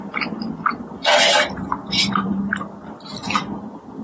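Close-miked mouth sounds of a person chewing garlic naan and curry: soft wet smacks and clicks at an uneven pace, with one louder burst of noise about one and a half seconds in.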